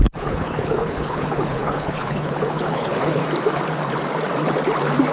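Steady rush of a fast-flowing river. A low rumble of wind on the microphone cuts off abruptly just after the start.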